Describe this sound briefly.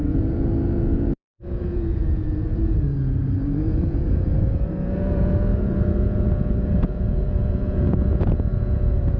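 Snowmobile engine running under way, its pitch rising and falling with the throttle. Two brief drops to silence split it into separate stretches.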